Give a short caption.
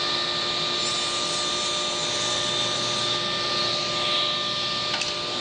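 Ridgid table saw running at a steady whine while a length of trim stock is fed through the blade along the fence.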